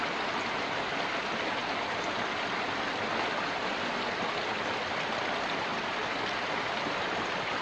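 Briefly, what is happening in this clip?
Small forest stream trickling down over rocks: a faint, steady rush of running water with no breaks.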